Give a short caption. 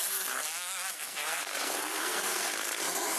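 Motocross dirt bikes racing on a dirt track, several engines revving hard, their pitch rising and falling repeatedly as the bikes accelerate and slow for the corners.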